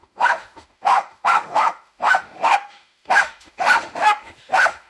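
Dog barking in a rapid string of about nine short, sharp barks, close up.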